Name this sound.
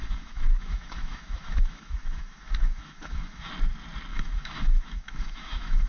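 footsteps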